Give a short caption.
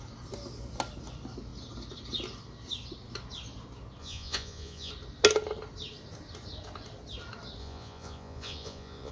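Small birds chirping over and over, with a few sharp metallic clicks from a screwdriver working the screws of a car engine's top cover.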